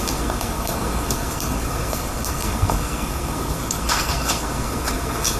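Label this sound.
computer mouse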